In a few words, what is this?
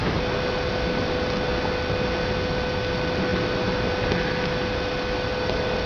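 steady tone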